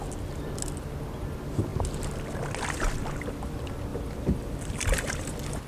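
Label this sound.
fish splashing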